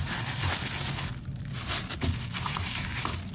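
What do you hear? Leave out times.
Thin tissue paper crinkling and rustling as hands unfold it from around a packaged knife.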